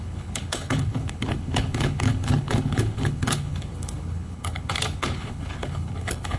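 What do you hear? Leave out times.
Small Phillips screwdriver backing out the motherboard screws of an MSI GL62M laptop: runs of quick clicks and small taps, in several bursts.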